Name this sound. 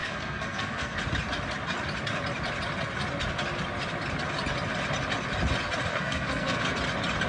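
heavy machinery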